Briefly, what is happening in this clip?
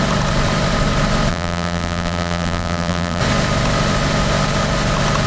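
A steady low hum with hiss and a few faint held tones.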